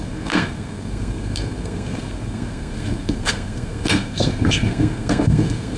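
Trading cards being handled on a playmat: a scatter of short, sharp snaps and taps as cards are picked up, flicked and set down, more frequent in the second half.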